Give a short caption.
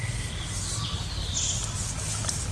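Forest birds calling: many short, high, downward-sliding chirps repeat throughout, with a few louder descending calls standing out, over a steady low rumble.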